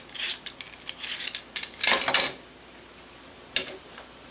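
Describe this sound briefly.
Vegetable peeler scraping the skin off a potato in quick short strokes, coming in runs with brief pauses.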